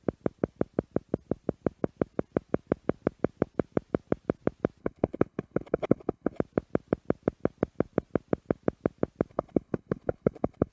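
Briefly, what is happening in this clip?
Theta-rate pulsing tone for brainwave entrainment.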